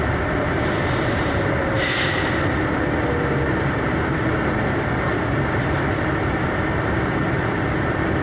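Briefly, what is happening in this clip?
Steady running noise of an intercity bus heard from inside the passenger cabin: engine and road noise from the moving coach.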